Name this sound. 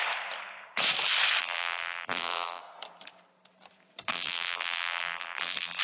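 rifle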